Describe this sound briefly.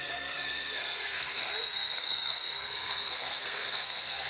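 Align T-Rex 600E electric RC helicopter in flight: a steady high whine from the brushless motor and drivetrain over a rapid chop from the rotor blades, with the pitch shifting as it manoeuvres.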